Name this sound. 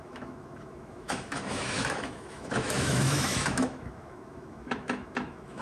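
printer sliding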